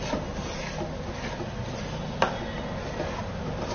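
Wooden spatula stirring and scraping a dry, crumbly coconut and milk-powder mixture in a nonstick pan, faint, with one sharper knock a little past halfway.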